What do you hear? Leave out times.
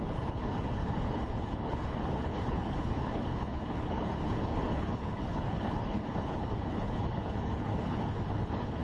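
Steady drone inside the cockpit of a T-10M light aircraft in flight: the engine and propeller running at a constant speed under a wash of airflow noise, unchanging throughout.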